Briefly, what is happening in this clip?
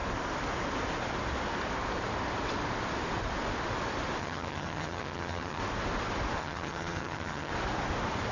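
Steady rush of a fast-flowing river running over a shallow riffle.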